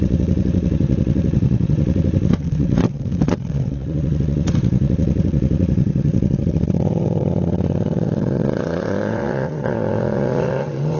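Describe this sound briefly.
Yamaha FZ-07 (MT-07) 689 cc parallel-twin engine idling.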